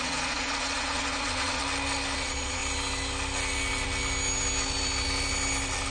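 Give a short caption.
Brushless miter saw running and cutting through a thin L-shaped strip: a steady motor hum under the even hiss of the blade in the material.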